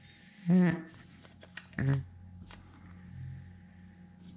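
Fuel tank vent valve buzzing as air is blown through it by mouth along its hose: a sharp click at the start, then a short, loud pitched buzz about a second in and a shorter, weaker one at two seconds. The valve passing air this way shows it is still working.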